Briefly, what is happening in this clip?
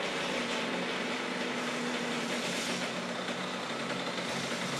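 Freshly rebuilt 1998 Kawasaki KX80 two-stroke single-cylinder engine idling a little high, running steadily.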